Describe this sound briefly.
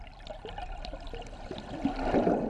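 Surf surging over a shallow rocky reef, heard from underwater.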